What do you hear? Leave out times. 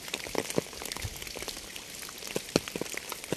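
Steady rain: an even hiss dotted with many sharp, close drop impacts ticking on a surface.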